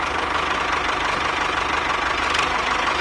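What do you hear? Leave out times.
Tractor engine running steadily at an even idle-like rate.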